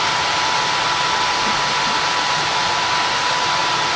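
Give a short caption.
Airport people-mover train running along its guideway, heard from inside the car: a steady rushing noise with a thin, steady high whine on top.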